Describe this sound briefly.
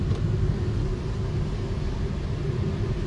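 A car driving on a wet road, heard from inside the cabin: a steady low rumble of engine and tyres.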